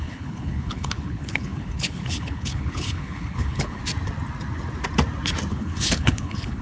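A steady low rumble with many small clicks and rustles scattered through it, busier near the end, as a dog lying on grass shifts and moves its head.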